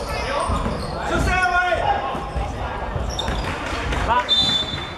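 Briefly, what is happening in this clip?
Basketball game play: a basketball bouncing on a hardwood court amid players' calls and footsteps in a large sports hall.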